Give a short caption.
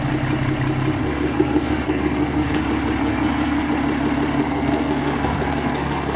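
Deutz D8006 four-wheel-drive tractor's air-cooled six-cylinder diesel running as the tractor drives slowly around.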